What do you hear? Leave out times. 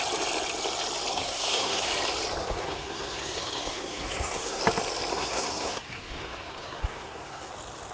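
Masala-coated chicken pieces deep-frying in a pot of hot oil.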